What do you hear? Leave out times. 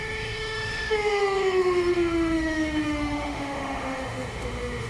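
Demolition warning siren holding a steady tone.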